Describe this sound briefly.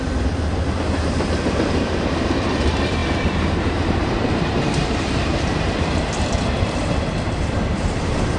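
Amtrak GE P42DC diesel-electric locomotive approaching and passing.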